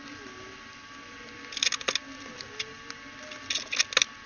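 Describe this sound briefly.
Adhesive tape being pulled and pressed onto the corners of stacked paper sheets, with paper handling.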